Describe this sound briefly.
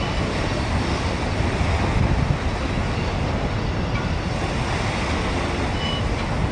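Steady wind buffeting the microphone over a low rumble from an electric passenger train crossing a steel railway bridge.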